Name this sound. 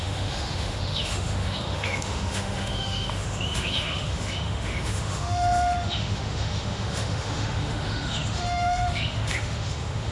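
birds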